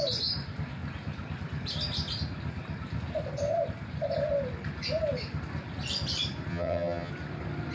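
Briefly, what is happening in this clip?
Caged spotted dove (tekukur/derkuku) cooing.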